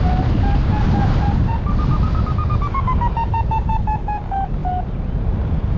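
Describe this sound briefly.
Wind rushing over the microphone in flight, with a paragliding variometer beeping in several runs of quick beeps whose pitch rises and falls: the tone it gives while the glider climbs in lift.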